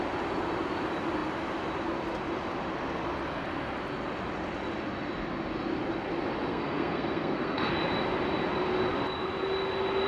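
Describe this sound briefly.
Jet engines of an ANA Boeing 787-10 taxiing.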